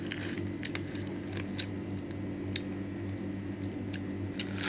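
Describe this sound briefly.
A foil-lined plastic packet crinkling as it is handled and opened, in several short bursts with scattered clicks, over a steady low hum.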